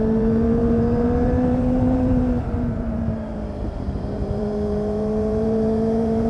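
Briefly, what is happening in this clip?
Kawasaki Z800's inline-four through an Akrapovic exhaust, heard from the rider's seat under way.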